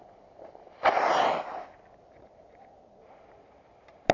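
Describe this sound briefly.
Aerial fireworks firing shot after shot.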